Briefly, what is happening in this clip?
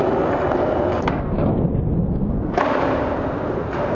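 Skateboard wheels rolling over paving, a loud steady rumble.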